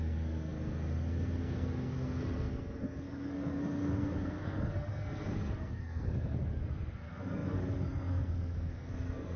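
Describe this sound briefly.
Snowmobile engine running under way, its pitch rising and falling several times as the throttle opens and closes.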